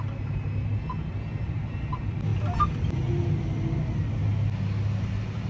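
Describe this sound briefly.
John Deere 8235R tractor's diesel engine running at a steady drone, heard from inside the closed cab as a continuous low hum.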